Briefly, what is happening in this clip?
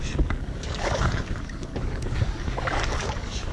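Wind buffeting the microphone over open sea water, a gusting low rumble with a few short, louder rushes of noise.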